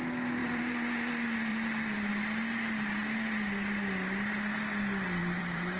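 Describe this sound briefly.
John Deere 4560 pulling tractor's turbocharged diesel engine running flat out under load as it drags a weight-transfer sled, pouring black smoke.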